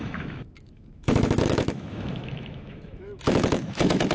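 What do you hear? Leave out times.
M240 and M249 belt-fed machine guns firing bursts of automatic fire.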